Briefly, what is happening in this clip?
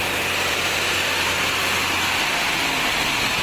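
Rear-mounted diesel engine of a coach bus idling with its engine hood open.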